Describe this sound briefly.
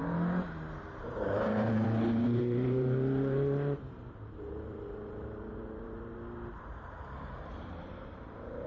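Classic Ford cars, Mk1 and Mk2 Escorts among them, pulling away past one after another, each engine revving with its pitch rising and dropping back as it goes up through the gears.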